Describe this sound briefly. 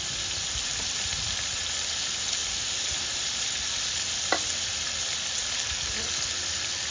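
Cubes of chuck roast beef sizzling in a large metal pot, a steady frying hiss as the meat browns.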